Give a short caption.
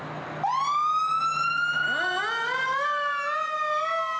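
Fire engine idling with a steady low hum.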